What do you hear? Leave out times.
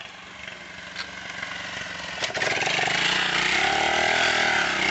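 Small street motorcycle engine revving again and again, its pitch rising and falling with the throttle as the rider holds a wheelie.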